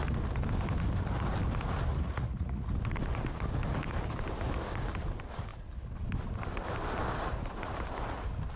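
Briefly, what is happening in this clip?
Wind buffeting the microphone during a fast downhill run, mixed with the hiss and scrape of edges sliding on groomed snow.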